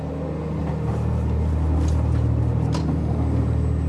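Steady low running rumble of a moving train, heard from inside as someone walks through the gangway between cars. It grows louder about a second in, and a couple of faint clicks come near the middle.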